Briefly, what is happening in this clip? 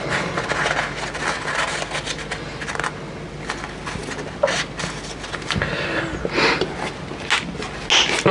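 Toilet paper being handled, folded and torn by hand: soft papery rustling.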